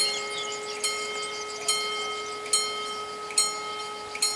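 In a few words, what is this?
level crossing bell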